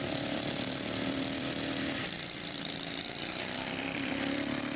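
Small single-cylinder engines of racing riding lawnmowers running hard down the track, a steady engine drone that drops away about two seconds in and comes back.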